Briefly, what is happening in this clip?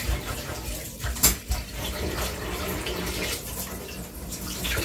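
Tap water running into a stainless kitchen sink while gloved hands wash something under the stream.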